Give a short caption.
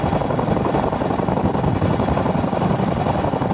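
CH-47 Chinook tandem-rotor helicopter running at hover with an underslung vehicle load, a steady, dense rotor and turbine noise.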